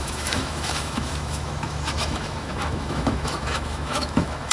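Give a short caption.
Plastic Honda Civic taillight housing knocking, clicking and scraping against the car body as it is pushed and wiggled into its mounting holes.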